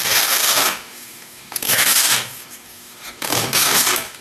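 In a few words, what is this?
hand scraper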